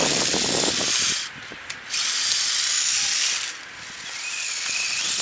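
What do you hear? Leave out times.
Radio-controlled plow truck's motor and gears whining in bursts, cutting off and starting again several times as the throttle is worked, with rougher noise swelling during some of the runs.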